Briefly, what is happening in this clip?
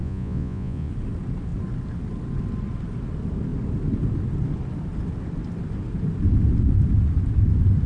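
Thunder rumbling.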